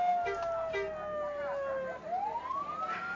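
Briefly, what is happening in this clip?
Vehicle siren wailing in slow rising and falling sweeps.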